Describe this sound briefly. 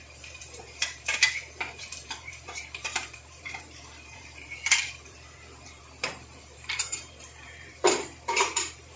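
Scattered clinks and knocks of kitchen utensils against cookware, irregular and spread out, with quiet stretches between them.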